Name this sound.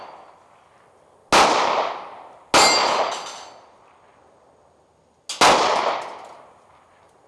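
pistol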